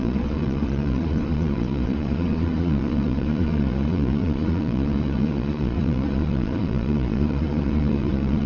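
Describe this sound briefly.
Steady low background rumble of room noise.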